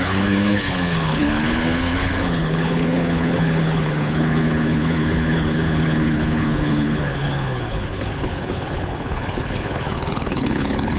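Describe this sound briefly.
KTM enduro dirt bike's engine being ridden along a dirt track, revving up and down as the rider works the throttle.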